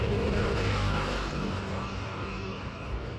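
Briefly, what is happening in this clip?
Street traffic.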